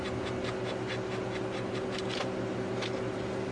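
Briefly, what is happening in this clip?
Neway valve seat cutter turned by hand in a cylinder head, its blades scraping around the valve seat.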